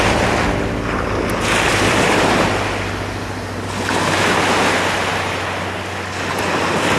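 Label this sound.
waves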